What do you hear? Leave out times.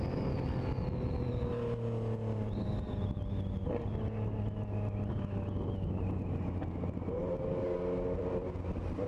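Yamaha MT-09's three-cylinder engine ridden through traffic, its revs climbing and dropping again and again as it accelerates and changes gear.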